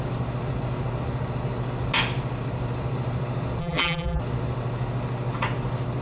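Finger snapping: three sharp snaps about two seconds apart, the third fainter, over a steady low hum.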